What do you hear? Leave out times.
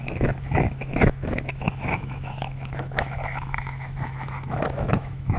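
Fingers handling, tapping and scratching a small plastic container held right against a condenser microphone: a long run of irregular close-up clicks and crackles over a steady low hum.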